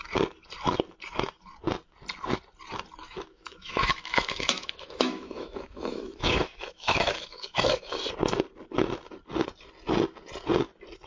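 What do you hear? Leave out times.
A person biting and chewing a thin, brittle sheet of yellow ice.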